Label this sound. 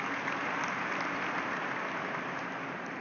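applause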